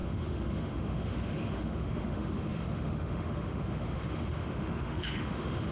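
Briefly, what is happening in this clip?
Steady low outdoor background noise, with faint bird chirps.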